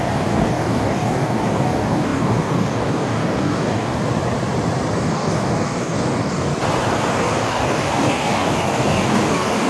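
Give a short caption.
Creek water pouring over low rock ledges in small cascades.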